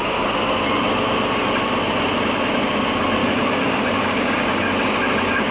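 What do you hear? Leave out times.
Diesel locomotive pulling away and throttling up, its engine note rising as exhaust smoke pours out, with steady high-pitched wheel squeal as it rounds the curve.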